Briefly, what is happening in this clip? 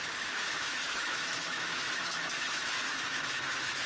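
Hyundai rally car's engine and road noise heard from inside the cabin under way, loud and steady with no break.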